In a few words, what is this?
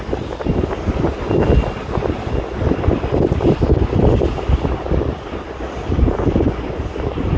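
wind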